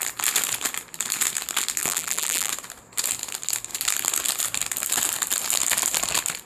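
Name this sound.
plastic wrapper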